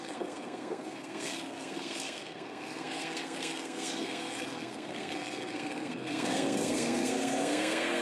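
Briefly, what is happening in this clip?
Formula Offroad buggy engine revving hard under load as it climbs a steep, loose dirt hill with its tyres spinning.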